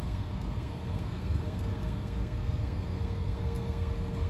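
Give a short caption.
Cabin noise of an Embraer E175 taxiing: the CF34 jet engines at idle, with a steady low rumble and a constant mid-pitched hum.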